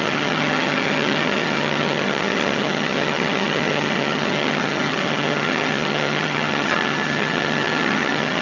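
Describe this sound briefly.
Steady hum of tyre-workshop machinery, a motor-like drone with a few faint clicks.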